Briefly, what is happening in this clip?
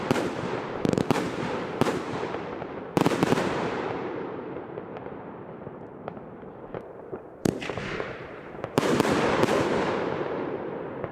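Klasek Dum Bum Batterie, a 25-shot Czech F3 firework battery, firing a rapid run of loud bangs, each trailing off in echo.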